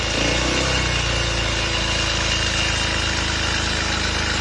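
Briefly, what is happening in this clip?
Small 50cc four-stroke single-cylinder engine running on hydrogen gas.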